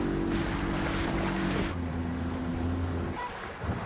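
Small motorboat's engine running under way, a steady hum over wind and water rush; the hum drops to a lower pitch about two seconds in and cuts off shortly before the end.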